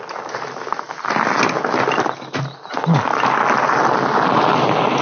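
Pole Taiga fatbike's wide tyres rolling over a gravel trail: a steady crunching hiss with scattered clicks of stones, getting louder about a second in and again about three seconds in.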